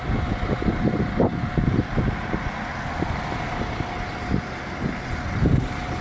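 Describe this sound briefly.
City street traffic picked up on a phone microphone: car and bus engines.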